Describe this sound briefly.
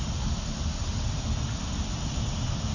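Steady outdoor background noise: a low rumble with an even hiss above it, with no distinct events.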